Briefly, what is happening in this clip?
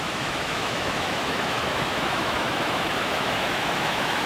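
A mountain creek cascading over rocks.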